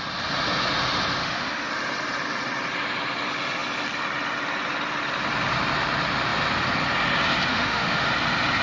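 Tipper truck's diesel engine running steadily while its hydraulic hoist raises the dump body to tip out the load, getting a little louder about half a second in.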